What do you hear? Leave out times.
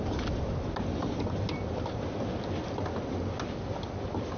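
Scattered small clicks and knocks of air-brake line fittings being handled and fitted back onto the truck's air lines by hand.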